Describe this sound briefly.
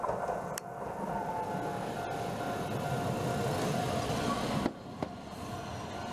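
Toei 7700-series streetcar rolling past over a level crossing, its wheels clicking sharply over rail joints several times above a running rumble.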